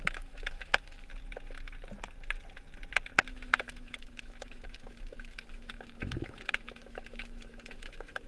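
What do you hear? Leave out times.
Underwater sound on a rocky seabed: a constant irregular crackle of sharp clicks, typical of snapping shrimp, over a steady low hum from a distant motor.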